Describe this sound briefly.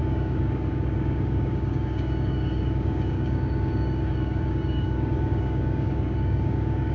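Tracked tractor (Fendt 1167 Vario MT) running steadily under way while towing an air drill: a loud, steady drone with an engine hum.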